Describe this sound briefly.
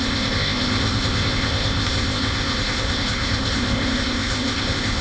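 Ford 6.4 Powerstroke turbo-diesel V8 in a 2008 F-350 running at full throttle, blowing black smoke.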